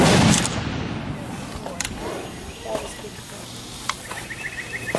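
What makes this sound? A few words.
handgun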